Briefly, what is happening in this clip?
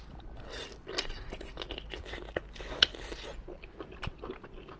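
Close-miked biting and chewing of cooked conch meat.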